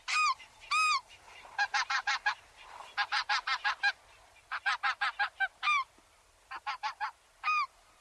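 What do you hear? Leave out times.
Greater white-fronted goose calling: a long series of high, yelping calls, singly or in quick pairs and triplets.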